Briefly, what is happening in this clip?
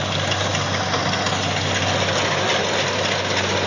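Kubota rice combine harvester's diesel engine running steadily as it cuts and threshes rice: a constant low drone with a dense mechanical rattle and hiss over it.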